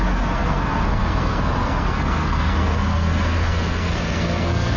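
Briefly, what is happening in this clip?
Road traffic.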